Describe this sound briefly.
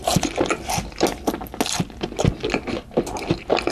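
Close-miked crunching and chewing of cheese-powder-coated fried chicken.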